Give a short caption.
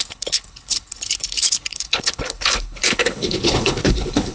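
Scattered light clicks and rattles in a truck cab.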